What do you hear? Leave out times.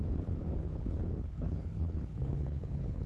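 1982 Yamaha XJ750 Seca's air-cooled inline-four engine running steadily while the motorcycle rides along, with wind noise over the microphone.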